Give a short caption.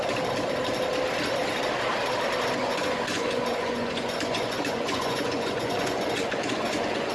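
Cabin noise of a Scania K320IA bus underway, heard from the driver's seat.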